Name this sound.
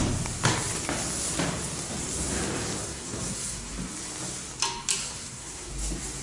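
footsteps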